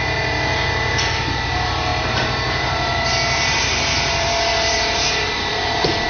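Woodworking shop machinery running with a steady low hum and a constant whine, and a single knock about six seconds in.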